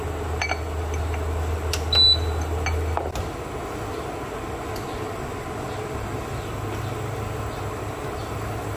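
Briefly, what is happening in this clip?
Portable induction cooktop humming steadily under a lidded wok of asam pedas broth heating toward the boil.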